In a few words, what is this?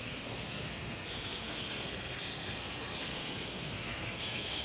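birds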